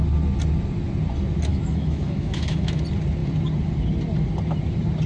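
Steady low cabin drone inside a Boeing 777-300ER airliner, with a few faint clicks over it.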